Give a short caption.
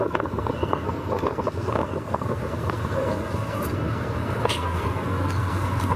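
Passenger ferry's engine running with a steady low rumble as the boat comes alongside the pier.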